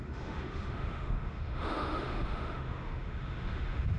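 Low rumbling noise on the microphone throughout, with a short breathy exhale or sniff from a person close to the microphone about two seconds in.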